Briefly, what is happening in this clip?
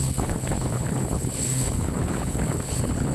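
Model hexacopter's electric motors and propellers droning steadily, heard from the onboard camera, with some wind noise on the microphone.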